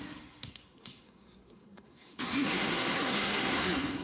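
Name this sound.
appliance motor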